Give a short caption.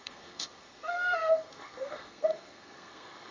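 Siberian husky whining in a handful of short high-pitched calls that bend up and down in pitch.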